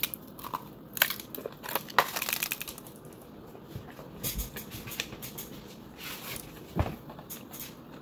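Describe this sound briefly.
Chunks of dry clay being bitten and crunched.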